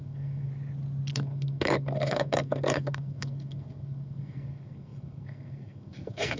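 Fine-tipped rollerball pen drawing quick strokes on sketchbook paper: a run of short scratchy strokes about one to three seconds in, and another couple near the end.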